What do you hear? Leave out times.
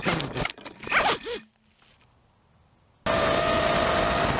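A quadcopter's motors and propellers, heard through its onboard camera, buzz and clatter as it strikes tree branches.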